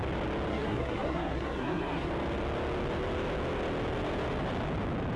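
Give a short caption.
Rental go-kart's engine heard on board, loud and continuous, its pitch climbing on the straights and dropping several times as the kart lifts off for corners.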